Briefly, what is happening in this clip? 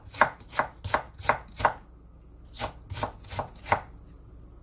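Chef's knife julienning carrots on a wooden cutting board.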